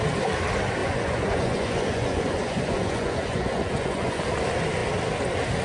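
Small waves washing up and breaking on a sandy beach, a steady rush of surf.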